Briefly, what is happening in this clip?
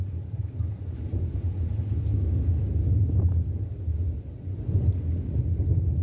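Rain during a thunderstorm.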